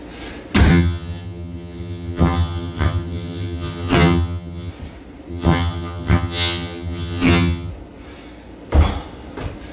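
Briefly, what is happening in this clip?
Repeated box jumps on a homemade wooden plyometric box.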